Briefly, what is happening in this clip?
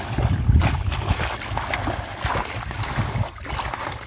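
Shallow muddy water splashing and sloshing in irregular strokes as hands grope and tear at the mud and water hyacinth roots, feeling for fish.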